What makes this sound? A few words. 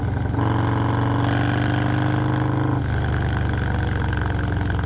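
motorcycle engine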